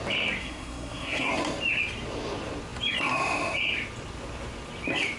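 A bird chirping faintly in short calls, about one every second or so.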